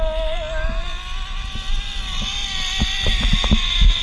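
Zipline trolley pulleys running along a steel cable: a steady whine at several pitches over a hiss that grows louder toward the end, with a few low knocks.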